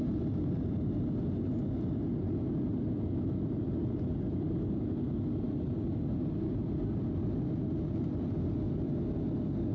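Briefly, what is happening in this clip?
Boeing 757-200's twin jet engines at takeoff power, heard inside the cabin during the takeoff roll.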